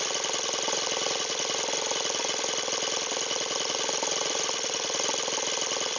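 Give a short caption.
Saito FA-125a four-stroke glow model aircraft engine running steadily on a test stand and spinning its propeller, on its first run.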